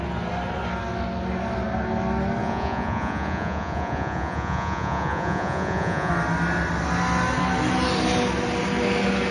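Several race cars running laps on a dirt oval, their engines droning together at speed. One car passes close about eight seconds in, adding a louder rush of engine and tyre noise.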